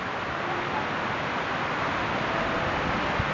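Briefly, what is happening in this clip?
Steady background ambience, an even hiss-like hum with faint held tones under it, fading in from silence and slowly growing louder.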